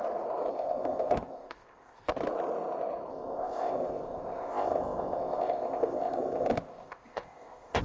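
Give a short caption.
Skateboard wheels rolling steadily over concrete and asphalt, broken again and again by the sharp snaps of ollies and the clacks of the board landing.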